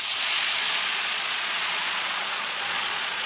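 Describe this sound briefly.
Thin flour batter poured into very hot oil in a wok over frying tempeh, setting off loud, steady sizzling that starts suddenly just as the batter hits the oil and eases off only slightly.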